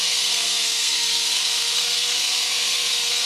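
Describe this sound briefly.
Hydraulic diamond-blade wall saw cutting reinforced concrete.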